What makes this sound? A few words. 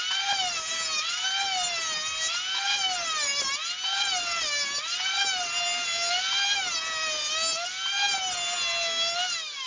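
electric planer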